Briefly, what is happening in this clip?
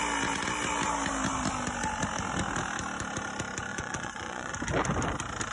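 Scorpa SY250's Yamaha TYZ 250cc two-stroke single-cylinder engine running at idle.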